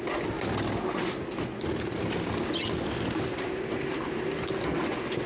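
Budgerigars feeding from a tray of mixed seed: scattered sharp clicks of beaks pecking and cracking seed, with soft chirps and chatter. A steady low hum runs underneath.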